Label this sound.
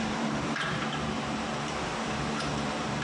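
handling clicks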